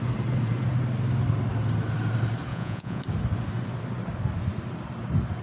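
Steady background noise like road traffic, with a low hum that fades out about two and a half seconds in and a single sharp click shortly after.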